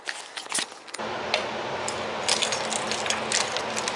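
Keys jangling and clicking at a door lock, a run of small metallic clicks through the second half, over a steady hum that comes in about a second in.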